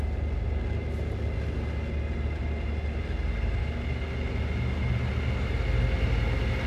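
Dark film-score drone: a heavy low rumble under held high tones, swelling slightly in the second half.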